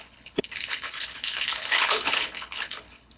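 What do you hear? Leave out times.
Bowman baseball card pack wrappers crinkling and tearing open.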